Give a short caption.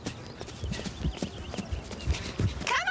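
Running footsteps on a paved path.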